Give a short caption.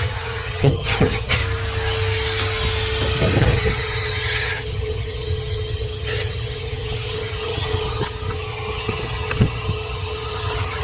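Numatic Henry HVR200 620 W cylinder vacuum cleaner running, its motor a steady whine, while the hose and floor tool rub and knock against the floor and furniture.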